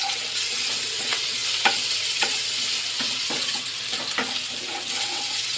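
Grated ginger and crushed garlic sizzling in ghee and butter in a coated kadhai, with a steady frying hiss. A spatula stirs and scrapes through it, making short clicks against the pan every half second or so.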